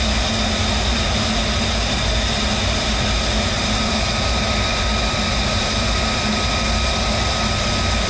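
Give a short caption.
An F-35 Lightning II's single F135 turbofan is running close by as the jet taxis.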